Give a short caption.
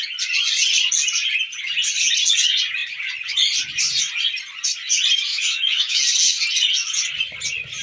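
Budgerigars chattering and warbling without a break, a dense run of fast chirps and twitters.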